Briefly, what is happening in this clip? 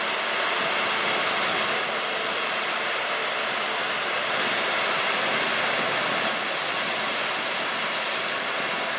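Combine harvester running steadily at work.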